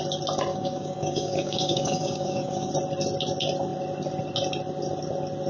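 Hot oil in a kadai bubbling and sizzling around a breadcrumb-coated potato lollipop as it deep-fries. The sound is steady, with scattered small crackles.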